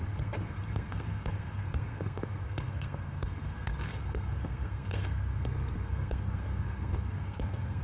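A volleyball being passed back and forth by hand, with a sharp slap at each touch, several of them unevenly spaced. A steady low rumble lies underneath.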